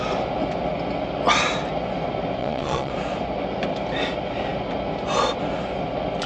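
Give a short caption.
A man breathing hard, with sharp forceful exhales, as he lifts a dumbbell.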